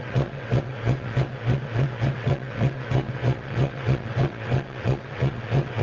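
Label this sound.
tractor engine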